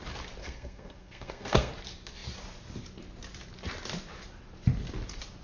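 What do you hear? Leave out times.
A cardboard shipping box being unpacked: plastic wrap rustling and being pulled off, cardboard flaps handled and opened, with several sharp knocks and thumps along the way.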